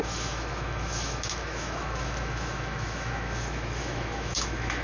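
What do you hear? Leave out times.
A few short, sharp clicks, about five, spread irregularly over a steady low hum.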